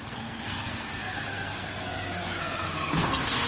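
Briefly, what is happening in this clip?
Automated side-loader garbage truck with an Amrep body pulling up, its engine and hydraulic whine growing louder and shifting in pitch as it approaches.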